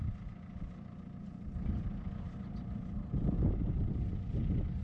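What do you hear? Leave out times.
Tractor engine running steadily, with wind buffeting the microphone.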